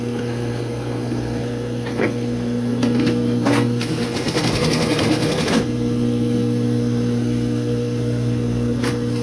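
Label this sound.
sewing machine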